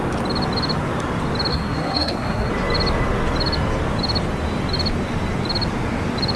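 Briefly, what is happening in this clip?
Emergency vehicle siren wailing.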